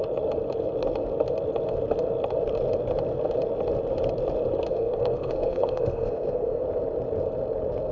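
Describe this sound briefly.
Steady wind and road noise on a bike-mounted camera riding along an asphalt street.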